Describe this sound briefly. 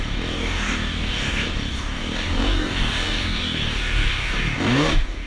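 Motocross bike engine revving hard and easing off again and again as it is ridden around the track, its pitch sweeping up and down with the throttle and gear changes. There are a couple of brief drops in loudness when the throttle is shut, and scraping and rattling come from the bike over the rough dirt.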